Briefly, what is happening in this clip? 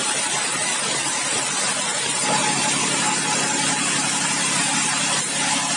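Large sawmill band saw running and ripping bengkirai hardwood into boards: a loud, steady machine din.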